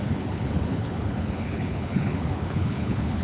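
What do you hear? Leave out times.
Freight train of autorack cars rolling past, a steady low rumble of wheels on rails.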